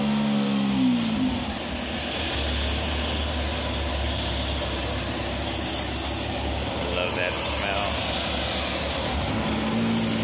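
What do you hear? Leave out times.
Lykan HyperSport's twin-turbocharged flat-six running: idling.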